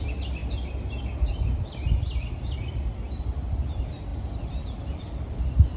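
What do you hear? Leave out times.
Outdoor background of birds chirping in quick repeated series over a steady low rumble.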